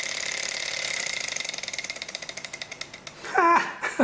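Small glass-and-metal Stirling engine running fast with a steady whirring clatter, then slowing from about one and a half seconds in, its ticks spreading further and further apart as it coasts down after the burner flame has gone out. A voice comes in briefly near the end.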